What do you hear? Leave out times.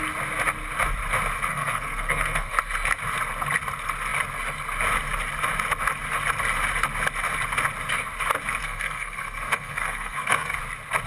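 Water rushing and splashing along the hull of a Laser sailing dinghy moving fast through chop, with wind buffeting the microphone: a steady loud hiss speckled with small spray hits.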